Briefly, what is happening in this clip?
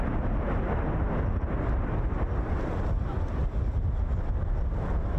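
Eurofighter Typhoon's twin EJ200 turbofan engines during a display flight: loud, continuous jet noise.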